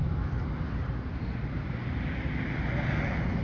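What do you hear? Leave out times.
Rollback flatbed tow truck's engine running steadily while the bed hydraulics move a wrecked pickup.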